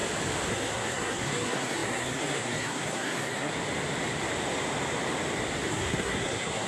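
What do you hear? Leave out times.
Muddy floodwater rushing steadily over a low concrete weir and churning into whitewater below.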